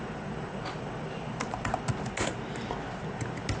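Computer keyboard keys pressed: a scattered handful of sharp keystrokes in the second half, one clearly louder than the rest, over faint room noise.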